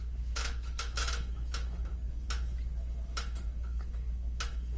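Handling noise: small hard objects being fiddled with, giving irregular clicks and light clinks, a cluster about a second in and then single ones every second or so, over a steady low hum.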